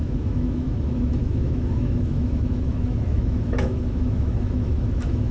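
Ferry boat's engine running under way: a steady low rumble with a constant hum, heard from inside the cabin. A single brief click about three and a half seconds in.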